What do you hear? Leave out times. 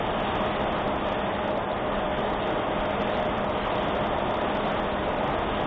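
Electric motor and propeller of a Reptile S800 flying wing, heard through its onboard camera's microphone under heavy wind rush.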